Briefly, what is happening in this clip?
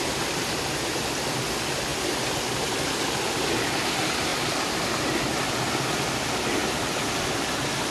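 Mountain creek running steadily over rocks, a constant rush of water.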